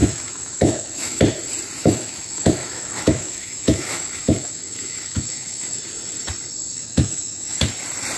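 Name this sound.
water splashing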